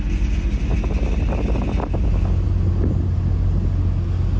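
Wind buffeting the microphone over a steady low rumble from the passenger-cargo ferry's engines while the ship is under way.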